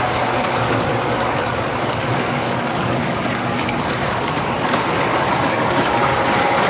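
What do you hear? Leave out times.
Model trains running on the track around the Christmas tree: a steady rattling hiss of wheels on rail.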